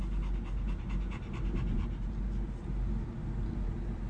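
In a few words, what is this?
dog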